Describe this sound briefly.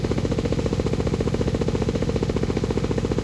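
Engine-driven homemade circular sawmill running steadily, its large blade ripping lengthwise through a teak log, over a fast, even engine beat.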